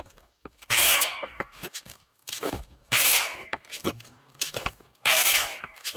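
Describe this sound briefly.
Bosch miter saw cutting pine 2x4s.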